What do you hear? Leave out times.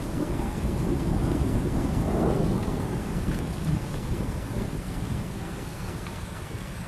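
Thunderstorm: steady rain under low rolling thunder.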